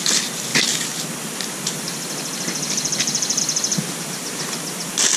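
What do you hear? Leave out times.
Soft rustling and scattered clicks of hands working soil and plants in a mulched flower bed.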